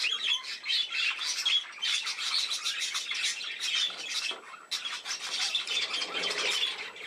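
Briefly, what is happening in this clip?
Many budgerigars chattering and squawking continuously, a dense, unbroken twitter.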